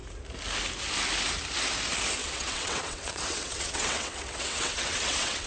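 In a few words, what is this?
leaves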